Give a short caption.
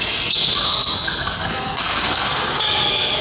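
Many athletic shoes squeaking on a sports-court floor in short, high squeals.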